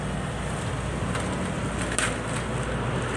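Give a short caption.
Motor traffic passing by, swelling and fading.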